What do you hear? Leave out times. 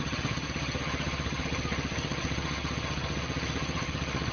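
A 1968 Sears 10 XL garden tractor's engine idling steadily.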